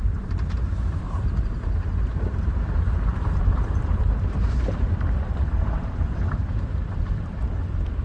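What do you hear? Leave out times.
A vehicle driving slowly on a dirt road: a steady low rumble of engine and tyres.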